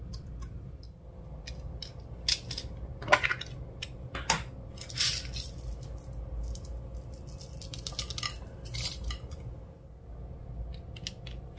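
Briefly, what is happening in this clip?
Slime being squished and stretched by hand, giving irregular sticky crackles and pops.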